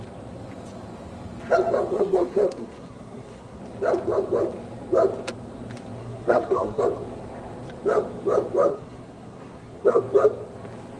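A dog barking in quick runs of three or four barks, a run about every two seconds.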